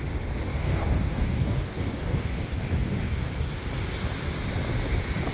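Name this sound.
ocean waves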